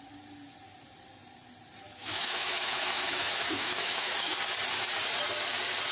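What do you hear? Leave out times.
Minced garlic sizzling gently in oil in a stainless steel frying pan, with tongs scraping and clicking against the pan.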